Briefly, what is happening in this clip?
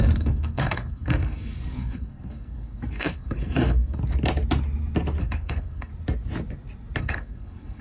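White Mountain cardboard jigsaw puzzle pieces clicking and tapping on a tabletop as they are picked up, sorted and tried, in irregular clusters of small clicks.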